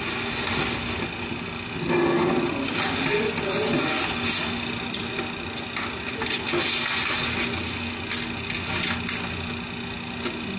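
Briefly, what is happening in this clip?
Origami paper being folded and creased by hand: faint rustles and crinkles of the paper as it is flattened, with light clicks and taps of fingernails pressing the folds down.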